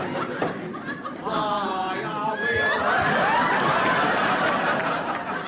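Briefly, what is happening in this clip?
Studio audience laughing.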